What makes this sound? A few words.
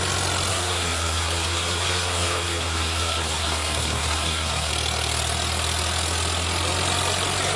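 tractor engine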